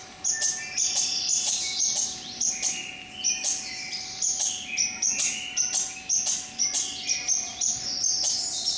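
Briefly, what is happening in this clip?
Birds chirping and singing in the woods, with many short sharp clicks scattered through and a faint steady tone underneath.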